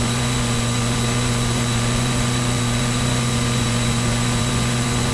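Steady electrical hum over a constant hiss, with no other sound.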